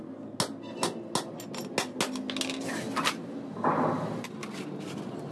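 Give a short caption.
Sheet-steel work.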